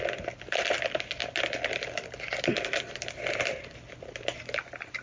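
Plastic snack bag crinkling and crackling as it is pulled and twisted to tear it open, a steady run of irregular small clicks and crackles.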